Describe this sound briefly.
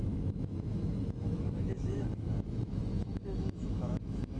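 Steady airliner cabin noise in flight: a constant low rumble of engines and airflow, with a faint steady hum on top.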